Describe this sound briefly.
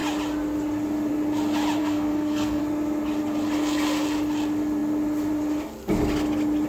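Truck tyre changer's electric motor running steadily with a constant hum as it turns the clamped wheel to work the tyre bead off the rim, with a few scrapes along the way.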